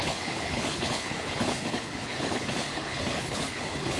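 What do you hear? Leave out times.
A long container freight train passing at speed over rail joints: a fast, rhythmic clickety-clack of the wagons' wheels striking the joints, with a steady high tone over it for the first two-thirds.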